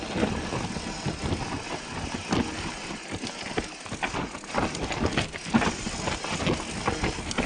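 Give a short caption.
Mountain bike descending a steep, loose, rocky trail: tyres crunching over dirt and rock, and the bike rattling and knocking over the rough ground, under a steady rush of wind on the GoPro's microphone.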